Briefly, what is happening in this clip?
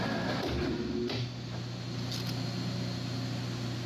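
Ikegai engine lathe and die grinder with a v-groove router bit being shut down.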